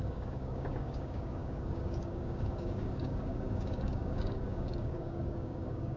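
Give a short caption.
Motorhome driving at steady speed, heard from inside the cab: an even low rumble of engine and tyre noise.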